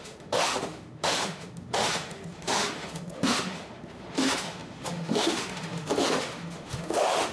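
Irregular rustling and crinkling of a thick plastic security window film sheet being handled and pressed against wet glass, in short swishes of under half a second each.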